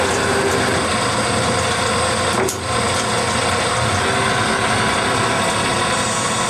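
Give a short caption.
Retrofitted Hardinge HXL CNC lathe running a cutting cycle: a steady machine whir of spindle and drives.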